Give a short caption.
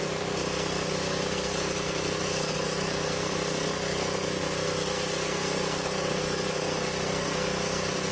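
Pressure washer running steadily at one even pitch, with a constant hiss of spray.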